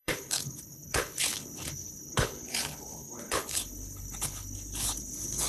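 Machete chopping and shaving the husk off a young green coconut: a series of sharp chops at irregular intervals, with insects chirping steadily behind.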